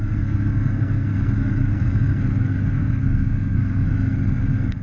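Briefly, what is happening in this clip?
Motorcycle engine running at a steady cruising speed, heard close up from the bike itself, under steady wind and road noise.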